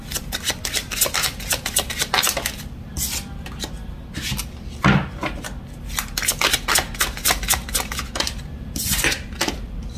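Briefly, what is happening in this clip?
Tarot cards being shuffled and dealt onto a marble tabletop.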